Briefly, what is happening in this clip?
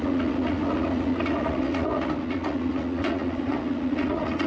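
Caterpillar 320D hydraulic excavator's diesel engine running steadily under working load as the bucket digs into rocky soil, with scattered knocks and clinks of stones against the bucket.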